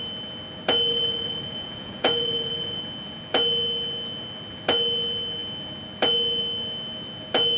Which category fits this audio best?
Sound effects > Objects / House appliances